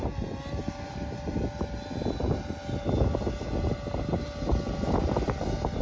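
Propellers of a 10 kg subscale eVTOL model aircraft in flight: a steady buzzing whine of several tones that dips slightly in pitch under half a second in. Gusty wind rumbles on the microphone underneath.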